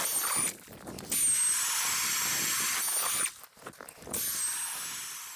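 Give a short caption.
Milwaukee FUEL cordless drill spinning a hand ice auger through lake ice.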